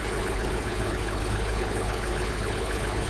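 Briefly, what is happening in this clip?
A small kei car's engine idling steadily.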